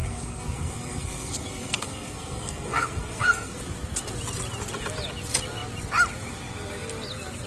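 A drill team's rifles and boots making sharp slaps and claps several times, scattered irregularly, with a few short high squeaks and a steady low rumble underneath.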